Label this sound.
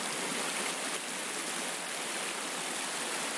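rain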